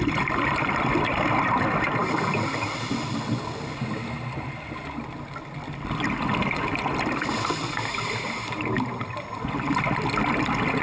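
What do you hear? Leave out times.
A scuba diver breathing through a regulator underwater, heard through a camera housing.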